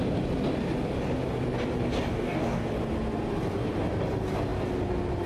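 Osaka Loop Line commuter train running into a station, heard from inside the car: a steady loud rumble of wheels and motors with a few faint held hums, broken by scattered clicks of the wheels over rail joints.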